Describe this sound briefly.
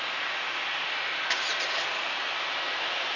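Bombardier Global 6500's two rear-mounted Rolls-Royce Pearl 15 turbofans at taxi power: a steady jet hiss with a faint whine.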